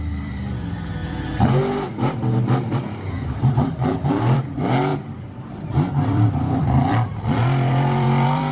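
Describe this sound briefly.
Monster truck engine revving hard up and down over and over as the truck accelerates, jumps and crushes cars, with sharp bangs among the engine sound.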